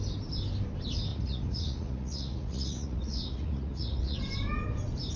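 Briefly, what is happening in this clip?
Small birds chirping continuously in a dense, rapid chatter, over a low steady rumble.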